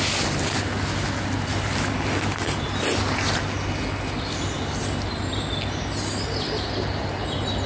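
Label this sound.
outdoor ambience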